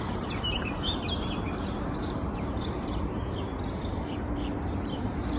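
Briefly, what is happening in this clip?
Several small birds chirping and singing, many short high notes one after another, over a low steady outdoor rumble.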